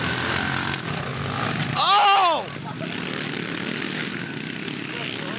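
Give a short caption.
Several small four-stroke pit bikes revving and racing past, their engine pitch rising and falling with each pass.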